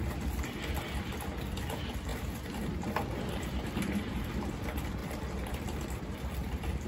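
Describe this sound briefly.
Rain pattering steadily: a soft, even hiss with scattered taps of single drops.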